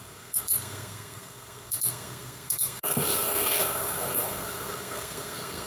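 Three quick double clicks of a computer button, then a soft hiss lasting about two and a half seconds.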